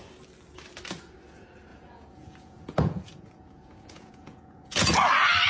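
Plastic cling wrap over a food bowl crinkling: a few faint clicks and a sharp tap about two and a half seconds in, then a loud crinkling rustle lasting about a second near the end.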